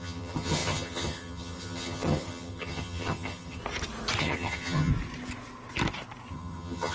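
Knocks and thumps from a cardboard shipping box being handled and turned over, about eight scattered over several seconds, the sharpest a little after five and a half seconds in.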